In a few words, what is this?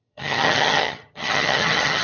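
hand blender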